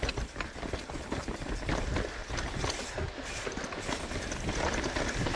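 Mountain bike descending a rough, wet dirt trail: tyres rolling and crunching over dirt and roots, with many short knocks and rattles from the bike over the bumps on top of a constant rumble.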